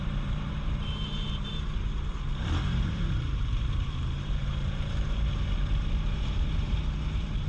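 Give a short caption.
Cruiser motorcycle engine pulling away from a stop and accelerating through the gears.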